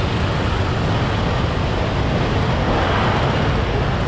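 Busy city street traffic, mostly motorbikes, heard on the move: a steady, dense noise with a strong low rumble.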